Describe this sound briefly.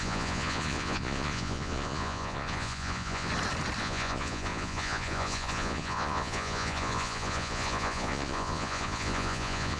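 Mountain bike riding fast down a rocky, leaf-covered dirt trail.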